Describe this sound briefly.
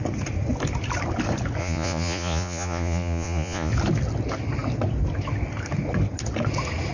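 Wind buffeting the microphone over water noise aboard a small open skiff, with a few light knocks scattered through.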